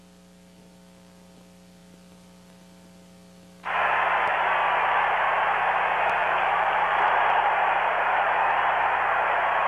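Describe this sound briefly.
Dead air on a television broadcast feed knocked out by an earthquake.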